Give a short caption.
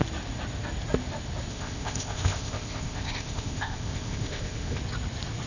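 Catahoula-mix dog whimpering faintly, excited at a squirrel it has chased up a tree. A few sharp clicks sound over a steady low rumble.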